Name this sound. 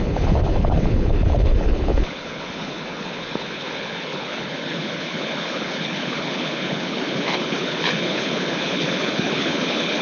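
creek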